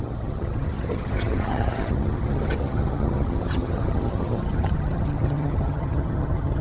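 Surf washing against shoreline rocks, with wind on the microphone and a low steady hum that comes and goes.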